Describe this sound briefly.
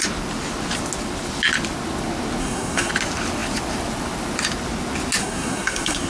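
Scattered light clicks and taps of small pistol parts being handled and worked together by hand: the slide stop lever being fitted into a Grendel P12 frame.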